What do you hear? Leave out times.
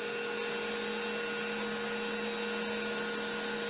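Router on a LowRider CNC v3 spinning at its lowest dial speed, its single-flute upcut bit cutting MDF at 12.5 mm depth as the gantry feeds along: a steady motor whine with a constant hum of cutting noise.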